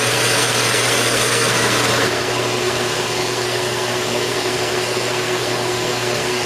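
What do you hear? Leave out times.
Shop vacuum and an electric furnace motor running steadily while the motor spins a shaft and a chisel turns a plywood pulley down to size on it: a continuous hum and hiss.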